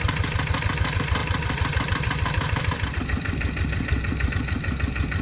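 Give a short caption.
Quick G3000 two-wheel hand tractor's single-cylinder diesel engine running with a steady, fast, even chugging.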